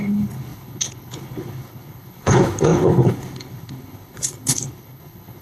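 Small dishes and utensils being handled: a few light clicks and clinks, with a louder clatter about two and a half seconds in.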